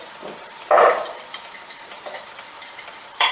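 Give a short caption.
A spoon stirring an oil-and-spice marinade in a glass bowl.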